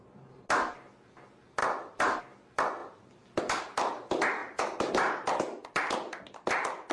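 A small group of men clapping a slow clap: single claps about a second apart, then faster, fuller clapping from about three and a half seconds in.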